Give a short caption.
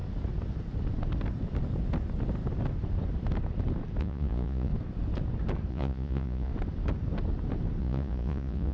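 Heavy wind noise buffeting the microphone of a bike-mounted camera as it rides at race speed in a pack, a dense low rumble, with scattered sharp clicks and rattles throughout.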